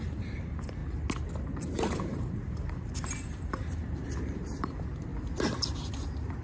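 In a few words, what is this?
tennis racket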